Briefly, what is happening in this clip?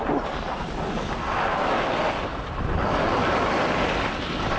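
Black Crows Atris skis carving fast on hardpack groomed snow.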